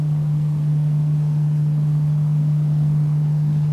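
A steady, unchanging low hum on one pitch over faint background hiss.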